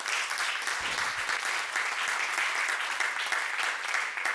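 Audience applauding: a dense patter of many hands clapping that dies away shortly before the end.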